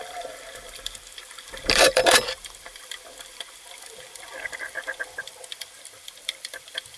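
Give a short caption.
Underwater: scattered clicks and knocks.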